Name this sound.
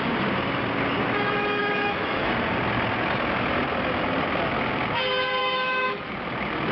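tractor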